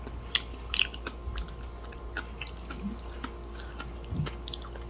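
A person chewing an Oreo sandwich cookie with sugar crystals in the cream, quietly, with scattered small crunches and clicks.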